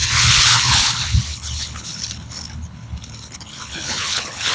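Paddy rice leaves rustling and scraping as they are pushed aside by hand close to the microphone, swelling about half a second in and again near the end.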